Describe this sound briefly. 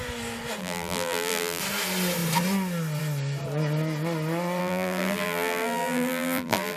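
Peugeot 208 rally car going through a bend at speed. Its engine note falls as it slows for the corner.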